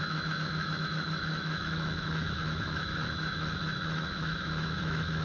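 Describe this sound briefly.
Electric motor and propeller of an FPV aircraft running at a steady throttle, heard from the onboard camera: a constant hum with a thin high whine.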